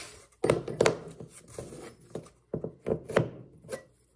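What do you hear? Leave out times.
Handling noises as short wooden dowels and lengths of threaded steel rod are picked up, fitted together and set down on cardboard. Irregular thunks, knocks and scrapes come with a faint steady low hum underneath.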